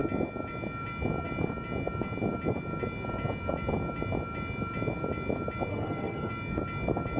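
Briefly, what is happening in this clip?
Union Pacific freight locomotive's air horn sounding a long chord as the train approaches.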